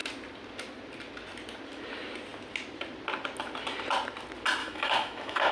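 Small clicks and taps from a screwdriver and wire being worked into a relay socket's screw terminal. They are faint and sparse at first, then come quicker and sharper about halfway through.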